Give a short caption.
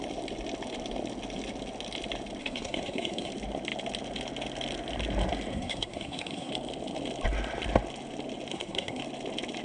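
Steady, muffled underwater rush heard through a GoPro's waterproof housing, with a few dull knocks.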